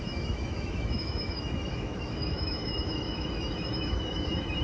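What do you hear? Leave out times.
Amtrak Superliner bilevel passenger cars rolling past, with a steady rumble of wheels on the rails and thin, high squeals from the wheels.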